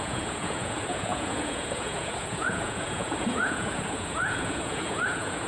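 An animal calling: four short, rising chirps about a second apart, beginning about halfway through, over a steady background hiss.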